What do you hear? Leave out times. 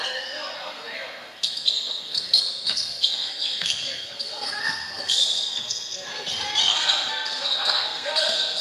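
Basketball game in a gym: a ball bouncing on the hardwood court and sneakers squeaking, among shouting voices and crowd chatter, all echoing in the large hall.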